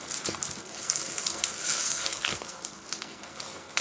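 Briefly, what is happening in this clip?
Hot oil sizzling in a non-stick pan as fried whole baby eggplants are lifted out with a spatula, with scattered clicks of the spatula against the pan.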